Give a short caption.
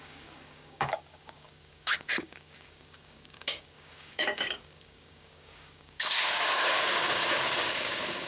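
A few short metallic clicks and knocks as a food can is handled and opened.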